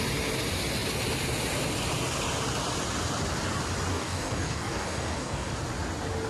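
Artificial waterfall pouring down a stone wall into a pool: a steady rushing hiss that slowly fades.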